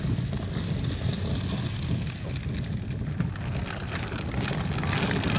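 Wind rumbling on a phone's microphone outdoors. A crackly scuffing noise grows louder in the second half.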